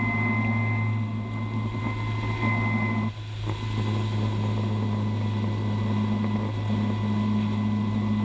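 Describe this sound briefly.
Wake boat's inboard engine running steadily under way, a continuous deep drone with a thin steady whine above it, over the rush of water churned up behind the boat.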